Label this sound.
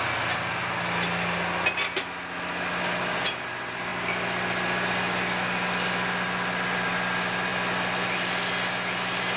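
motor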